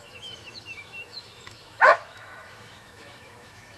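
A dog barks once: a single short, loud bark about two seconds in.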